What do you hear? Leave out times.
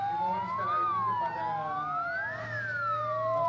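Several fire engine sirens wailing at once, their slow rising and falling sweeps overlapping out of step, over the steady drone of the trucks' engines.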